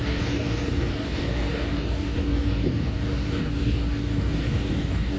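Passenger coach of the steam-hauled SL Gunma Yokokawa train running on the line, heard from inside: a steady rumble with a constant low hum.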